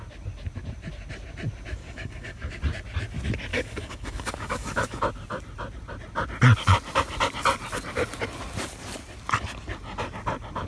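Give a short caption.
Australian Shepherd panting rapidly with its mouth open, growing louder and closer in the later part.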